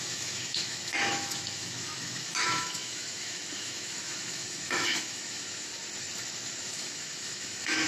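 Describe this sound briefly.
Paneer bread pakoras deep-frying in hot oil in a metal kadai, a steady sizzle, with a metal slotted spoon clinking and scraping against the pan about a dozen times as the pakoras are turned.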